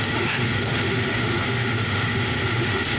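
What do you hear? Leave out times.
Electric hand blender on a beaker jug running, blending milkshake into a banana and protein paste.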